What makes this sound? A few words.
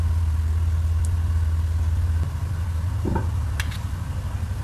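hum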